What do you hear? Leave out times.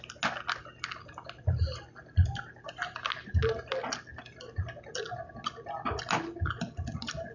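Sharp irregular clicks of wooden chopsticks tapping together and against hard candy-coated peanut M&M's on a plate, with soft chewing in between.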